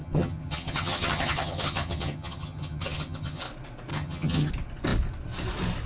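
Foil trading-card packs crinkling and clicking as they are handled and sorted on a tabletop, with a few soft knocks against the table.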